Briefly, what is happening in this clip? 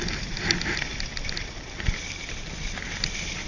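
Skis sliding over packed snow down a groomed slope.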